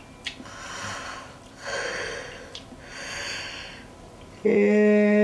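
An elderly man breathing heavily three times, then letting out a loud, long voiced 'aah' held on one pitch for about a second and a half, cut off near the end with a short drop in pitch.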